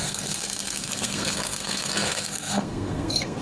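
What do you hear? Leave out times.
Stick (arc) welding with 6013 rods: the arc crackles and hisses steadily.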